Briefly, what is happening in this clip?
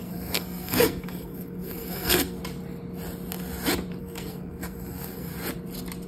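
Small serrated knife sawing into a pumpkin's rind around the stem to cut the lid.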